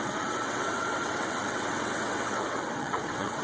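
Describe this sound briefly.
Toyota forklift's engine running steadily under load.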